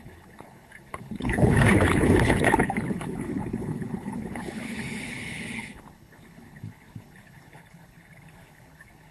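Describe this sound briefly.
Scuba diver's breathing through a regulator.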